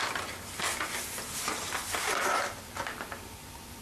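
Carded action figures being handled and turned over: cardboard backing cards and plastic blister bubbles rubbing and rustling. The sound comes as a few short, faint scrapes, the longest about two and a half seconds in.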